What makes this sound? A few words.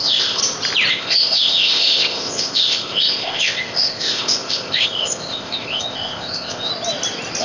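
birds and insect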